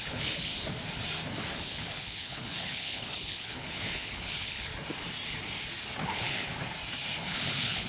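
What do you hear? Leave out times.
Small narrow-gauge steam locomotive letting off steam in a loud, steady hiss.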